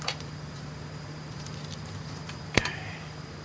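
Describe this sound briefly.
Scattered light metallic clicks and taps from hand tools being worked on the underside of a truck, over a steady low hum.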